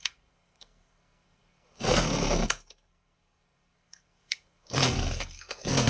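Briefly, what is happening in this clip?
Husqvarna 122HD60 hedge trimmer's small two-stroke engine being pull-started: a few short pulls on the recoil starter.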